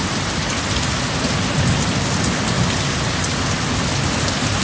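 Heavy rain falling steadily and streaming off a roof edge, drops spattering, with a low rumble of continuing thunder underneath.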